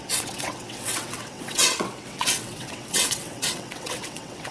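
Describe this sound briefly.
A whisk clinking and scraping against the sides of a stainless steel pot in quick, irregular strokes as polenta cornmeal is whisked into boiling chicken broth.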